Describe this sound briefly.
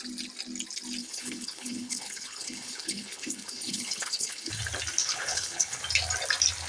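Semolina and raw potato snack squares deep-frying in hot oil in a pan.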